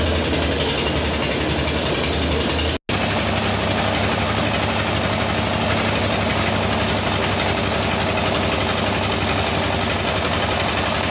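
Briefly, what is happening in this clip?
Engine-driven rice threshing machine running steadily: the engine's low, even hum under the dense whirring noise of the threshing drum as paddy bundles are fed in.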